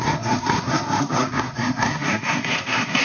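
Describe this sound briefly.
Coarse 50-grit diamond stones of a Wicked Edge guided sharpener rasping in fast back-and-forth strokes along the steel edge of a dull Kershaw Skyline knife. The stones are new and not yet broken in, very rough.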